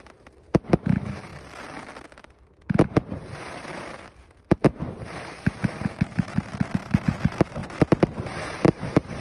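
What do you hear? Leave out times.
A 188-shot firework cake firing in rapid runs: sharp launch pops and bursting shells, with crackling between the shots.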